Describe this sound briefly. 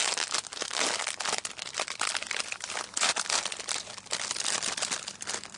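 Crinkling and rustling of a clear plastic food bag as it is handled.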